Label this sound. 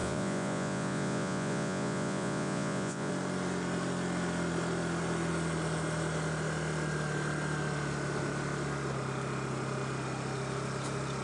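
generator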